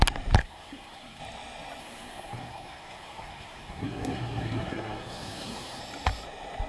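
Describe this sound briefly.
Underwater sound of a scuba diver on a wreck dive, heard through the camera: a steady rush of water noise.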